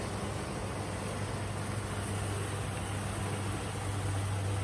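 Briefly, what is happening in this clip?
Diesel engine of a rice-harvesting machine running steadily with a deep hum.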